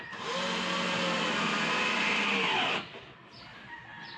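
Cordless drill driving a screw into the cabinet panel, running steadily for about two and a half seconds and then stopping, its pitch falling as the motor winds down.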